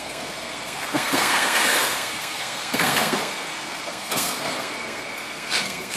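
Wheelbarrow load of wet concrete being tipped out, the concrete sliding out with a rushing scrape that swells and fades in the first half, followed by a few sharp knocks of the wheelbarrow.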